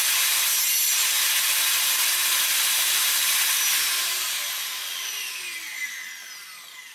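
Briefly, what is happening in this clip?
A circular saw mounted under a homemade wooden saw table, running with a steady high whine as small blocks of wood are fed through it again and again; the sound swells each time the blade cuts into the wood.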